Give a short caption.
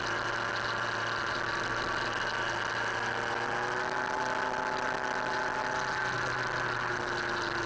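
Motorcycle engine running at road speed under a steady rush of wind and road noise.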